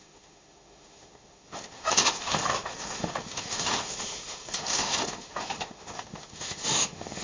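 Crumpled aluminium-foil windscreen being handled and rustling and crinkling in irregular bursts, starting about two seconds in after a quiet moment.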